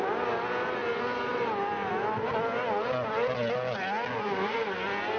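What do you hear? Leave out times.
Several kartcross buggies racing at once, their engines overlapping and revving up and down continuously, each at its own pitch.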